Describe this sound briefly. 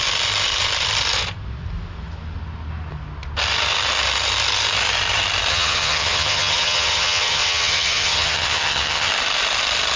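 Battery-powered garden trimmer running at full speed while cutting vegetation.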